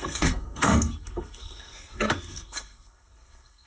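A car door opening and being shut, with sharp knocks and thuds. The loudest comes just under a second in and another just after two seconds.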